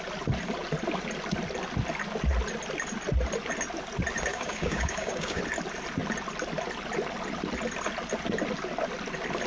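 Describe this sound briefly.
Mountain brook running over rocks, a steady rush of water with a few soft low thumps underneath.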